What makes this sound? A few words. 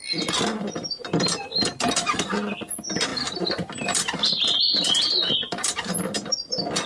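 hand pump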